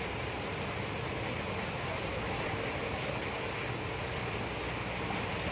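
A vehicle wading through a flooded street, heard from inside it: a steady engine hum under the continuous rush and splash of floodwater being pushed aside.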